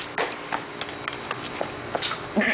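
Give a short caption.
Small landscaping stones clicking against each other as they are scooped up by hand from a gravel bed, a string of irregular sharp clicks.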